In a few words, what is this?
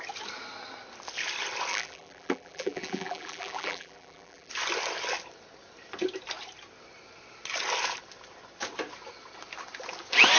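mortar mixer drill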